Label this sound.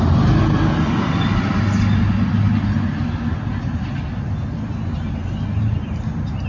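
vehicle engine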